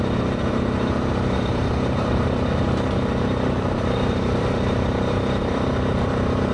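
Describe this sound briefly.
ATV engine running steadily while riding along at an even speed.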